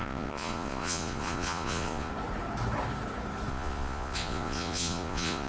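Light metallic clicks and knocks of a stem, spacers and handlebar being handled and fitted onto a road bike's fork steerer, several sharp taps spaced about half a second to a second apart over a steady low room hum.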